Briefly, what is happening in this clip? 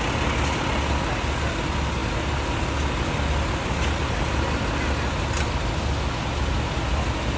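Heavy diesel vehicles idling in street traffic: a steady low engine rumble with a steady whine held throughout.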